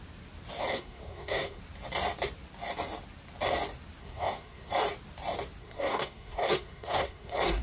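Small hand file rasping faintly in short strokes, two or three a second, on the bone face fitted to a cello bow's tip, starting about half a second in: trimming and squaring off the new bone piece.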